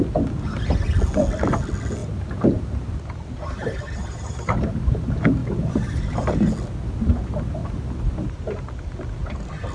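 Water slapping against the hull of a small boat, over a steady low rumble, with scattered light taps and knocks at irregular intervals.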